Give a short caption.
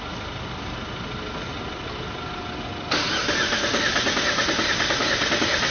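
After a low background, the starter motor suddenly starts cranking the Holden Astra's 1.6-litre turbo four-cylinder engine, which does not fire because its injectors are disabled.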